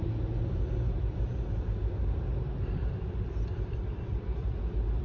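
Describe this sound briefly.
Car driving along a road, heard from inside the cabin: a steady low rumble of engine and road noise.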